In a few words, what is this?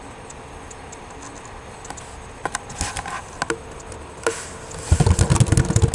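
handling noise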